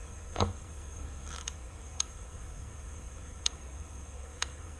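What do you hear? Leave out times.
A few small knocks and clicks of things handled on a desk, over a low steady hum.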